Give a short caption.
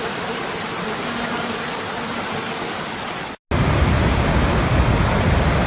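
Steady rushing noise of a waterfall.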